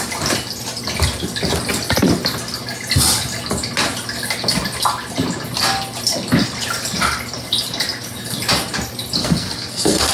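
Water splashing and trickling in a turtle aquarium, broken by irregular small splashes and knocks about once a second.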